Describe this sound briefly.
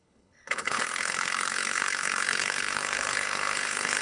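Cordless drill driving a 3-inch deck screw into the 2x4 rail.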